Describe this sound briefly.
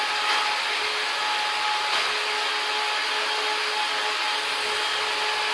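Multi-head uPVC window welding machine running: a steady hiss.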